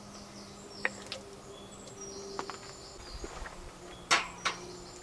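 A few light clicks and then two sharper knocks a little past the middle, from a metal utensil, skillet and plates as food is served out of a wrought-iron pan onto metal plates, over a faint outdoor background.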